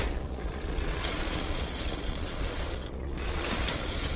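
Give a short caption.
Hand-operated flat-bed knitting machine being worked: a steady mechanical rattle of the carriage and needle bed.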